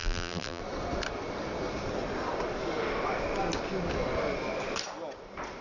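Bolt of a Silverback HTI spring-powered airsoft sniper rifle, set up as a pull bolt, being worked by hand. A few light metallic clicks come in the first second and more follow later, with a sharper click about five seconds in as the bolt locks. A steady murmur of background voices runs underneath.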